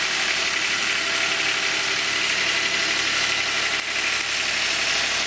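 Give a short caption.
The diesel engine of a Lenar FS 254 II compact tractor runs steadily while the front loader is worked.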